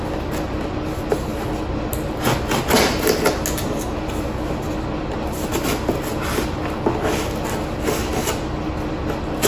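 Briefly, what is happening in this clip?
Scissors cutting the packing tape on a cardboard box: irregular clicks and snips.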